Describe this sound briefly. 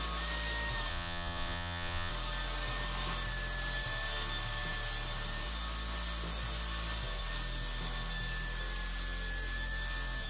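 Sliding-table saw with a freshly sharpened CMT rip blade ripping a rough wooden beam along the grain.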